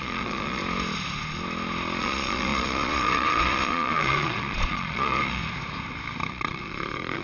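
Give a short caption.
Honda CRF250R's single-cylinder four-stroke engine revving hard and backing off over and over as it is raced, heard up close from a camera mounted on the bike.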